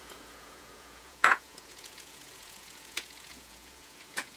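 Fine-mesh metal sieve being tapped while sifting powdered sugar, clinking against the rim of a mixing bowl: one sharp clink with a short ring about one and a half seconds in, then two lighter taps.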